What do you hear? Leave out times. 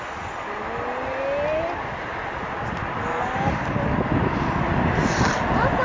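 Bombardier Global Express (BD-700-1A10) business jet on final approach, its twin Rolls-Royce BR710 turbofans growing steadily louder as it nears the runway.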